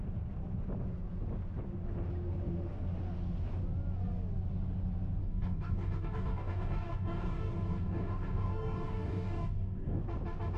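Steady engine and road rumble heard from inside a moving local bus with its window open. About five and a half seconds in, a loud vehicle horn sounds for about four seconds, followed by shorter honks near the end.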